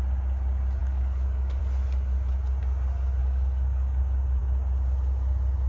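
A steady low rumble, with a few faint light ticks about two seconds in.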